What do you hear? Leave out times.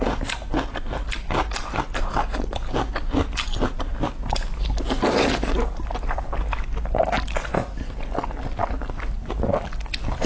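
Close-miked eating of saucy noodles: wet chewing full of small mouth clicks, broken by about four longer slurps as noodles are drawn into the mouth.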